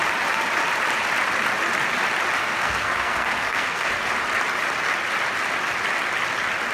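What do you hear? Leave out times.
Audience applauding, a dense, steady clapping that holds at an even level.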